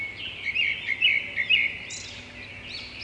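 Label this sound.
bird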